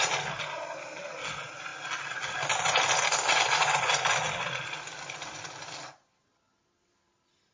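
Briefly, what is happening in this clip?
Espresso machine steam wand frothing milk in a stainless steel jug.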